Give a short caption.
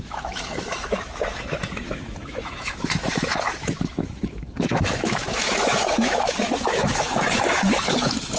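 A hooked fish thrashing and splashing at the water's surface beside an inflatable boat.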